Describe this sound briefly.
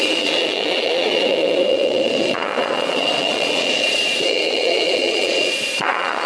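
F-15C Eagle's twin jet engines heard from inside the cockpit: a steady high whine over a rushing noise.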